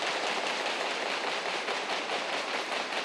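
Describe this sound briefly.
Audience applauding, many people clapping steadily at once.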